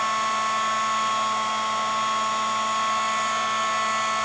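Handheld craft heat tool running steadily: a small fan motor's constant whine over the hiss of blown air.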